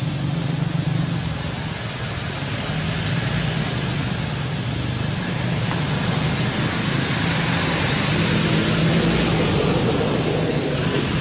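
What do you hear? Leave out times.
Outdoor ambience: a steady low rumble.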